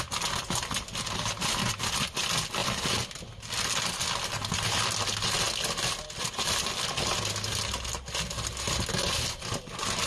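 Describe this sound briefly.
A plastic courier mailer bag being crinkled and torn open by hand.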